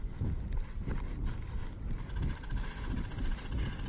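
Running footsteps of an airsoft player across grass and gravel, thudding irregularly. A fast, light ticking rattle joins about halfway through.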